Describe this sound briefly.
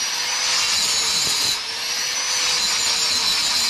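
Handheld electric angle grinder grinding a steel exhaust piece.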